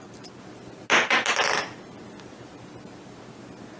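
A short metallic clatter about a second in, as a small steel hand tool is set down on the workbench. Faint ticks of handling follow.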